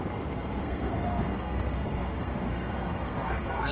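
Steady, noisy din of a busy indoor amusement park, with faint voices in it. Near the end a pitched sound rises steeply.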